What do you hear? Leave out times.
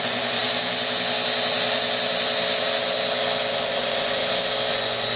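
Bosch GET 75-150 random orbital sander running steadily under load, its pad sanding old white paint off a pine board. A constant low hum under a steady high whine.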